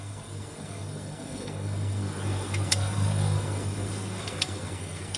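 A low motor-vehicle engine hum that swells for a couple of seconds and then eases off, with a few light metallic clicks of steel tools on the engine's valve train.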